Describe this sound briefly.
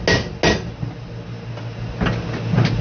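Small hammer tapping a pin into the drilled motor shaft of an electric fan: sharp metal-on-metal taps in quick runs of several blows, with short pauses between runs.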